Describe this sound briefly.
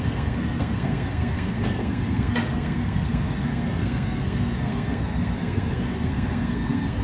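A steady low mechanical rumble, the loudest sound throughout. Scattered sharp knife taps and scrapes on a plastic cutting board come over it as the last onion is chopped and the minced onion is gathered and scooped into a plastic tub.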